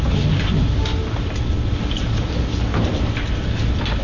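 Meeting-room background: a steady low hum with faint murmured voices and a few small clicks, one sharper about three seconds in.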